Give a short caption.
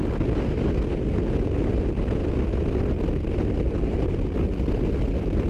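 An old car driving along at speed, its engine and road noise heard under heavy wind rushing over the microphone. The sound is loud and steady.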